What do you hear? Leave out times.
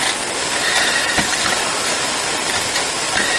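A small rubber stamp being inked on an ink pad and pressed onto paper cards: light, irregular taps and clicks over a faint hiss.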